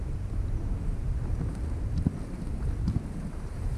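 Wind buffeting the microphone: a steady low rumble, with a couple of faint knocks or rustles about two and three seconds in.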